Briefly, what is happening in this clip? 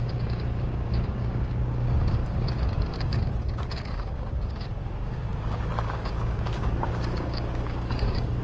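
Honda ADV150 scooter's single-cylinder engine running as it is ridden along a rough dirt and gravel track, a steady low drone.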